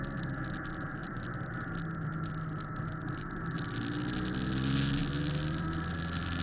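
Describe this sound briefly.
Motorcycle engine running while riding.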